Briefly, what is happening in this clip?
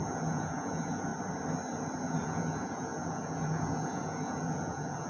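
Goods lift running, driven by a 2 hp ADK brake motor through an NMRV 090 worm gearbox (ratio 1:60) on an inverter. It makes a steady mechanical hum with a high, steady whine over it. A few sharp knocks come through.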